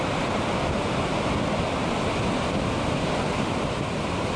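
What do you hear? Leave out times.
Ocean surf breaking and washing up the beach: a steady rush of white water with no let-up.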